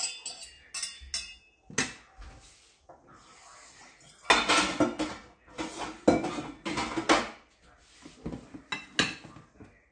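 A metal fork scraping and clinking against a stainless steel saucepan, with a burst of louder clanking of the pot and utensils a little before the middle. Near the end come lighter knocks of dishes and a glass bowl being set down.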